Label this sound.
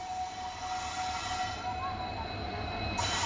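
diesel locomotive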